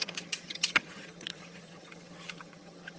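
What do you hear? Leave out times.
Handling noise from a phone camera.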